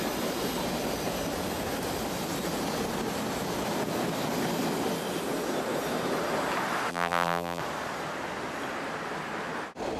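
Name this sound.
subway train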